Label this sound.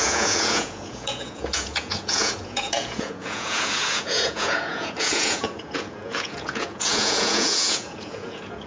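noodle slurping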